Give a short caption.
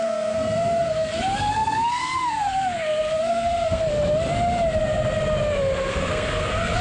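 FPV racing quadcopter's brushless motors and propellers whining, heard from the quad itself, the pitch wavering up and down with the throttle.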